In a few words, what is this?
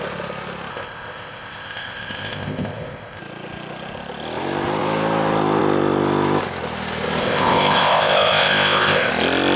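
go-kart engine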